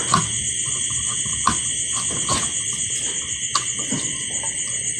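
A few sharp clicks of a screwdriver working the screws on a motorcycle headlight's LED board, the first two the loudest. Insects chirr steadily and high-pitched throughout.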